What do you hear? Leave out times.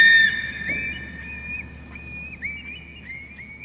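Long-billed curlew calls.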